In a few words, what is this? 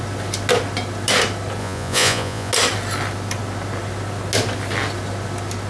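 RAM slot latch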